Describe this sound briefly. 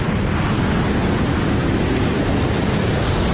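Motorcycle ridden at speed, heavy wind rushing over the rider-mounted microphone with the engine running underneath.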